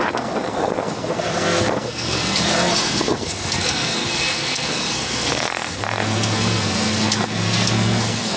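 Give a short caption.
Ultra4 rock-racing car's engine revving in repeated surges and easing off between them as the car crawls over boulders.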